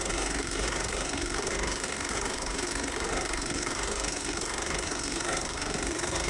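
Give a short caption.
A machine running steadily: an even, unchanging mechanical noise with a constant hum.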